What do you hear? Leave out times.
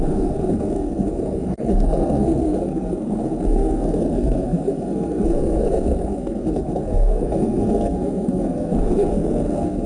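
Nano reef aquarium water circulation.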